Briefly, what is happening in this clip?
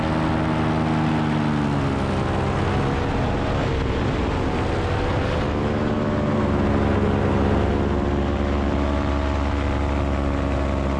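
Paramotor engine and propeller running steadily in flight, its pitch slowly rising and falling again and again as the throttle is worked.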